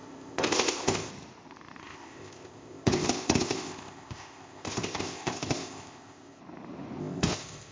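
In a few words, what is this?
fireworks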